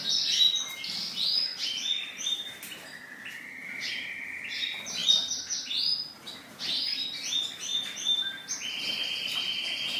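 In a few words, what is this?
finch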